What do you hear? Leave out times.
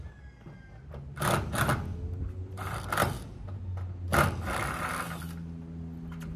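Power drill driving screws into metal roofing sheets in several short bursts.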